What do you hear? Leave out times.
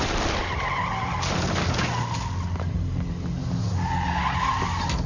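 A car's engine and tyres skidding.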